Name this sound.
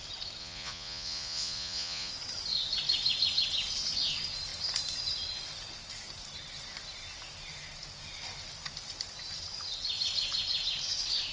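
bird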